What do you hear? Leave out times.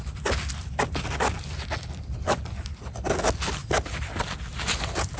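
A small knife blade scraping soil and debris off the stem of a bolete mushroom, in a run of short, irregular strokes close to the microphone.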